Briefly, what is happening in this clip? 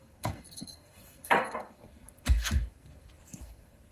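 Cats pawing at a wooden cabinet: scattered soft taps and scrapes of paws and claws on the wood.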